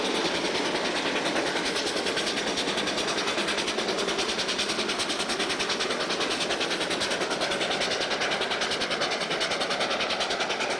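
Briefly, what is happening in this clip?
Steam locomotive KA 945 working a passenger train past, with its carriages rolling on the rails as a steady noise.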